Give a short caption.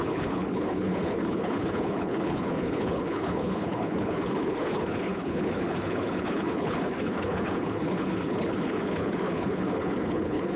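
Small children's fairground ride train running along its track, with a steady, even rumble throughout.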